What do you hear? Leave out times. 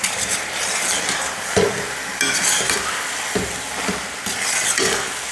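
A metal spoon stirs and scrapes mutton liver pieces through ground spices in a stainless steel kadai, with irregular scrapes and clinks against the pan. The mixture sizzles as it fries.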